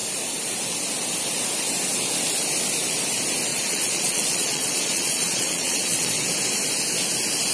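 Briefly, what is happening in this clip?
Small waterfall pouring steadily into a pool, a constant rushing of falling water.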